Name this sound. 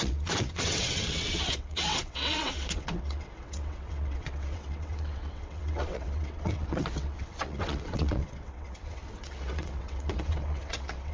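cordless drill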